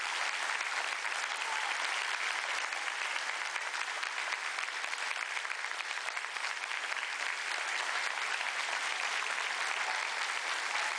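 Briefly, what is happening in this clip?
Audience applauding in a hall.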